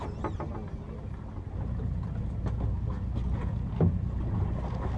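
Steady low rumble of a sportfishing boat's engine at sea, mixed with wind on the microphone. There is a brief louder sound about four seconds in.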